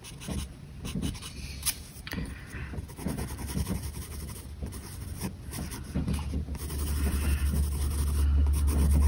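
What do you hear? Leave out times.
Graphite pencil shading on sketchbook paper: many faint, quick scratching strokes.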